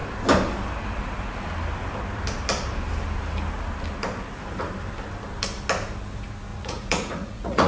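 Irregular clicks and light knocks of small transmission valve body parts and tools being handled on a workbench, the loudest about half a second in and a few more close together near the end, over a steady low hum.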